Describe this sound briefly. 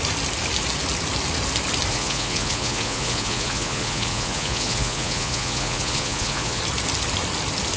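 Heavy rain pouring steadily onto a waterlogged lawn: a dense, even hiss of drops splashing into standing water and wet grass.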